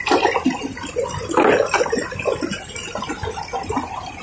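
Plastic toys being handled and set down, with light knocks and rustles and one louder knock about one and a half seconds in, as a toy hammer is put into a toy bus.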